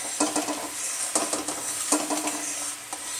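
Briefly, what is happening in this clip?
Mustard-paste, garlic and turmeric masala sizzling in mustard oil in a pan.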